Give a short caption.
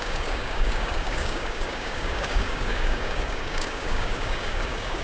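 Wind buffeting the microphone over a steady rush of water.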